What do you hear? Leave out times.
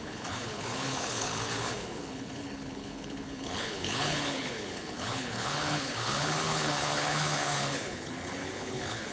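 Gasoline chainsaw running while cutting tree limbs, its engine revving up and down in pitch and settling into steadier stretches.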